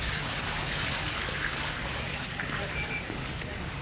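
Steady city street background noise, a low rumble and hiss of traffic and air, with a few faint small clicks.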